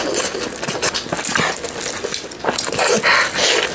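Close-miked eating sounds: wet chewing, smacking and breathy slurps as a sticky glazed chunk of meat is bitten into and pulled apart, in irregular bursts with small clicks.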